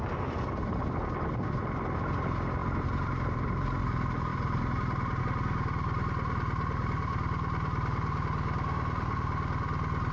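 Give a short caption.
BMW R1250GS boxer-twin motorcycle engine running steadily while riding.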